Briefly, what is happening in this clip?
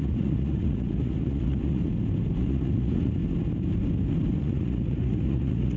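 Steady low rumble of a jet airliner's engines and rushing air, heard inside the passenger cabin.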